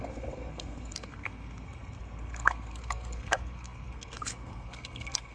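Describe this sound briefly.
Wet squishing and scraping as small die-cast toy cars are pushed through thick paint and handled in water, with scattered small clicks and taps of the toys, over a steady low hum.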